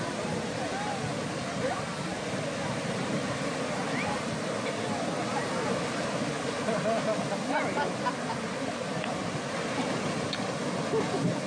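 Grand Geyser erupting: a steady rush of water and steam, with onlookers' voices murmuring underneath and a few sharp clicks in the second half.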